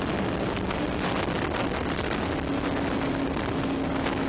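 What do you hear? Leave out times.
Ducati 1098 superbike's L-twin engine running at a steady highway cruise, its pitch drifting only slightly with the throttle, under a constant rush of wind over the bike-mounted microphone.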